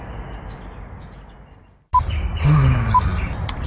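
Outdoor ambience with faint, evenly repeated insect-like chirping, fading out to silence about halfway through. It cuts abruptly to a louder room sound with a low rumble and a short beep about once a second.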